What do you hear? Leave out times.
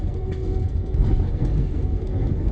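Airliner cabin noise as the plane rolls along the runway after touchdown and slows: a heavy rumble from the wheels and jet engines under steady engine tones.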